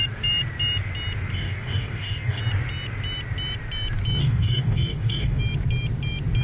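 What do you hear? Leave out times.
Wind rushing over the camera microphone in flight, with a paragliding variometer beeping on top.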